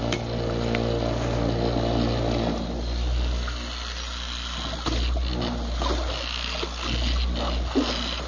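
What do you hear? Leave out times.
12V vibrating motor bolted to a bucket classifier humming steadily while shovelfuls of gravelly pay dirt are tipped in, stones clinking and scraping through the screen.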